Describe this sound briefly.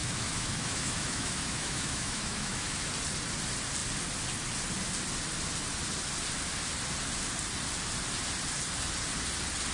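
Heavy rain pouring steadily onto pavement and street, a dense even hiss of a downpour in a thunderstorm.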